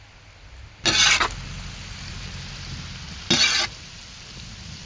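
Masala-marinated prawns frying in hot oil on a tawa: a loud burst of sizzling about a second in settles into steady frying, and a second loud burst of sizzle comes about two seconds later.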